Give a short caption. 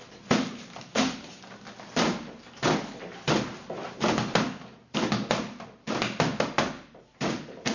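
Hands and forearms striking the hollow plastic arms of an Attachemate strap-on Wing Chun training dummy: a long, irregular run of sharp knocks and slaps, often in quick flurries of two or three.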